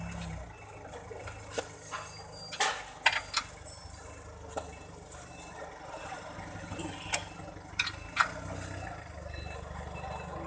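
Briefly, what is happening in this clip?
Wrench and steel suspension parts clinking and knocking irregularly as bolts on a truck's upper control arm are worked, with a few short ringing metallic tones.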